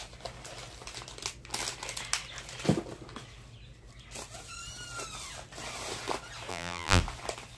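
Handling and rustling of packaging and wrapped items, with a knock about three seconds in and a heavier thump just after seven seconds as things are set down. A brief high squeak near the middle.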